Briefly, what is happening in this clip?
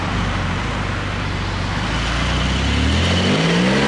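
Several sports cars accelerating away one after another, engine pitch climbing and dropping back at each gear change.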